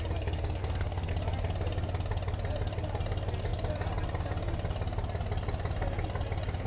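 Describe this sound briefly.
Diesel engines of a large multi-deck passenger river launch running steadily at low speed alongside the landing, a constant low rumble.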